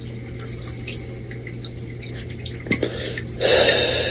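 A man drawing on a cigarette, a small lip click, then a soft exhale of smoke starting about three and a half seconds in.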